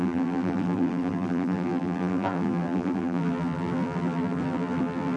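Propane tank-top radiant heater's burner running with a steady low rushing noise. A single faint click about two and a half seconds in.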